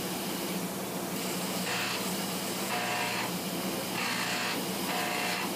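Commodore 1541 floppy disk drive head stepping from one end of the disk to the other, between tracks 35 and 1, for the performance test's track writes and reads. It is heard as four short, faint bursts of seeking noise about a second apart, starting about two seconds in.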